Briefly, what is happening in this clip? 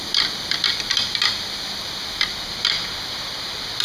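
A pair of rattling antlers ticked and lightly ground together in short, irregular clicks, some single and some in quick clusters: soft early-season rattling that imitates two bucks sparring.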